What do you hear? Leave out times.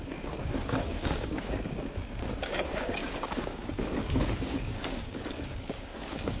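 Wind buffeting the microphone of a camera on a moving mountain bike, with the bike rattling over a rough trail.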